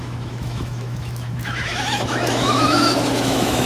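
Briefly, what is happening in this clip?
Two Traxxas 2WD RC trucks launching from a standing start. Their electric motors and gears give a loud rising whine over tyre noise on asphalt, fading as they drive away.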